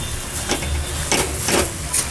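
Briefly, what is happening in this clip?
Metal spoon stirring grated carrots and sugar in a steel kadhai, a run of irregular scrapes and clicks against the pan.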